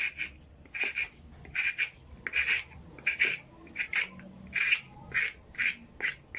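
A plastic-bladed potato cutter scraping over a raw potato, taking off the skin in quick, rhythmic strokes, about two to three a second.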